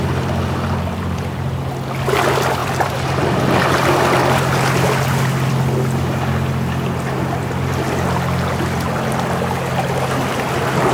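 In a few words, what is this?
waves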